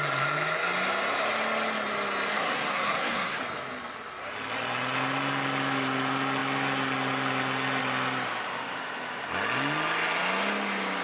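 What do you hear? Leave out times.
Off-road mud buggy's engine revved hard again and again while its wheels spin in thick clay.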